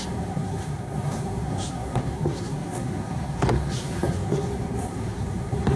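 Marker drawing on a whiteboard: scattered light taps and short squeaks of the tip against the board, with one louder tap a little past halfway.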